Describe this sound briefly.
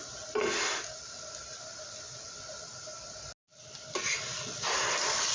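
Wooden spatula scraping and knocking against a flat non-stick pan as a frying katmer flatbread is lifted and turned, with short bursts of sizzling from the oil.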